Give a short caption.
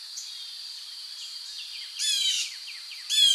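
Birds singing and chirping over a steady high insect drone.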